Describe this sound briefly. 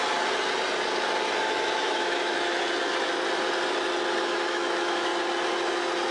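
Roadheader running steadily at the coal face with its pick-studded cutting head turning: a loud, even machine hum with a few held tones over a rushing noise.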